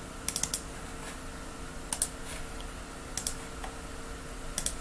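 Computer mouse clicks, in quick groups of two or three, four times over the few seconds, over a faint steady electrical hum.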